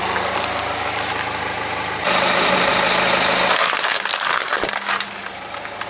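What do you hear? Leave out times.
A car's engine idling while its tyre rolls over hard plastic toys, with several bursts of sharp cracking and crunching as the toys break under the wheel.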